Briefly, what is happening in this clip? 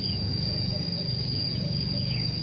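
Insects calling in one steady, unbroken high-pitched tone, with a few faint short chirps over it.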